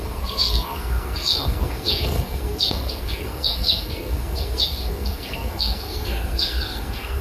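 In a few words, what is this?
bird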